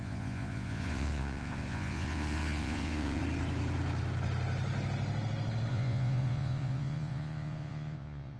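1976 Ford F-250's 390 FE V8 pulling away from a stop and accelerating, the engine note swelling about half a second in. It runs strong for several seconds, then fades as the truck drives away near the end.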